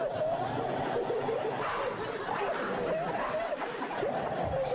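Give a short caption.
A dog growling in a long, unbroken grumble that wavers up and down in pitch: a resource-guarding growl at its own paw over a bone.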